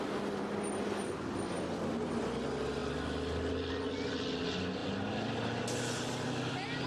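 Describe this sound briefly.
A line of Chevrolet Corvettes with V8 engines drives past one after another at low speed. The engine notes rise and fall in pitch as each car comes by and moves off, overlapping with no break.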